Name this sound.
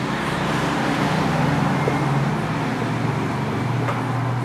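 vehicle engine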